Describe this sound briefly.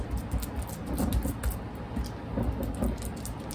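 Fingers pressing and patting raw ground-beef meatloaf mixture flat in a glass casserole dish: soft, irregular squishy pats with many small clicks.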